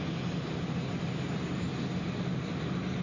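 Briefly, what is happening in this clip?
Airbus A400M's Europrop TP400-D6 turboprop engines starting up.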